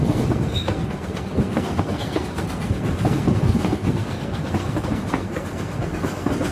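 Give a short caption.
Durango & Silverton narrow-gauge passenger train rolling along, heard from an open car: a steady rumble and clickety-clack of wheels over the rails, with short high wheel squeaks now and then.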